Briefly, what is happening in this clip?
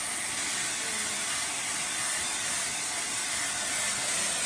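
Hand-held blow dryer running steadily, a constant rush of air over a small dog's wet coat.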